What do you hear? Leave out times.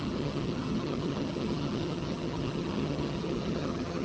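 Steady rushing of water pouring out through a sluice gate and churning into white foam, a constant even roar with no breaks.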